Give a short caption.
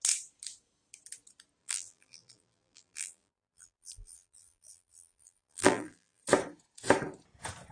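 Scattered clicks and crackles of raw tiger prawns being peeled and handled.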